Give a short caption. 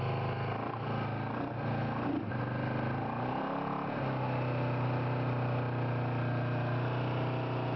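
2009 Kawasaki EN500 Vulcan's parallel-twin engine idling steadily.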